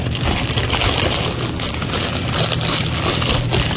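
Clear plastic zip-top bag crinkling and rustling in irregular crackles as small plastic toy figures are handled in it.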